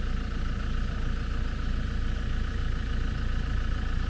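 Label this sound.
car engine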